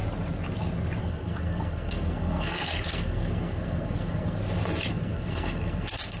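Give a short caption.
Close-miked eating of marinated octopus: chewing.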